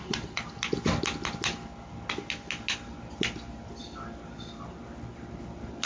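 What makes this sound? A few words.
handling noise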